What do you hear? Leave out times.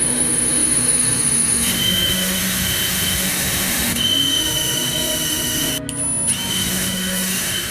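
Electric drill with a twist bit boring through a wooden board, its motor whining steadily.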